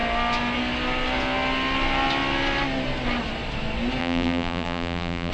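Honda Civic Type-R FN2 rally car's 2.0-litre four-cylinder engine at high revs, heard from inside the cabin at speed, with road noise underneath. Its pitch climbs slowly, drops about three seconds in, then wavers up and down.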